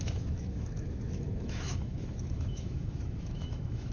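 Hands handling fishing gear and line close to the microphone: small scrapes and clicks, one longer scrape about two seconds in, over a steady low rumble.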